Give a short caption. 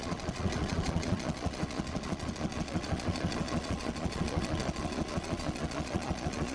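Pampa tractor's hot-bulb engine idling with a steady, even beat of firing strokes.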